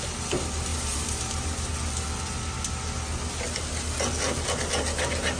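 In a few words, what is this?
grill tongs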